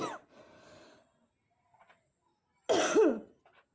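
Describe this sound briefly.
A woman coughing: three quick coughs in a row.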